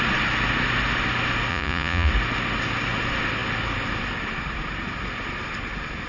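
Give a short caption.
2008 KTM 450 EXC-R single-cylinder four-stroke enduro motorcycle running under way on a dirt trail, heard from a helmet-mounted camera.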